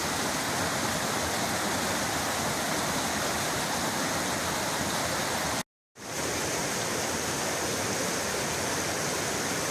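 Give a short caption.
Fast-flowing rocky stream, white water rushing over stones in a loud, steady rush.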